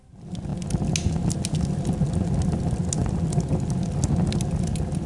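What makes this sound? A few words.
ambient noise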